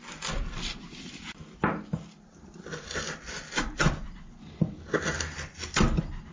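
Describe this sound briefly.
A sharp Beavercraft hook knife carving out a small wooden bowl: a string of irregular slicing and scraping cuts through the wood, with sharp clicks between strokes.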